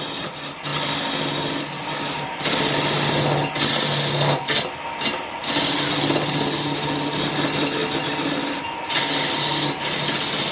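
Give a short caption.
Hand-held turning tool cutting a spinning wooden spindle on a wood lathe: a continuous scraping hiss of shavings being peeled off, broken by many short gaps where the tool eases off, over a steady hum from the running lathe.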